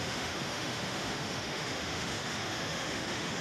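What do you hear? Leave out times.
Steady roar of a waterfall in spate, swollen by heavy rain, with floodwater rushing down the gorge.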